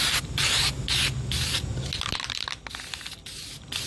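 Aerosol can of primer spraying in a quick series of short hissing bursts over about the first two seconds, followed by a few sharp clicks and crackles.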